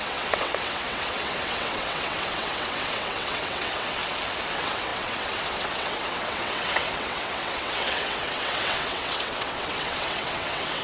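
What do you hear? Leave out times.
Coconut milk and vegetables sizzling and simmering in a steel wok over campfire embers, a steady hiss with a few faint clicks.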